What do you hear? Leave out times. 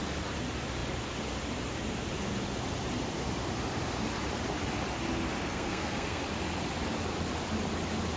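Waterfall in full flow, swollen by days of rain: a steady, loud rush of falling water.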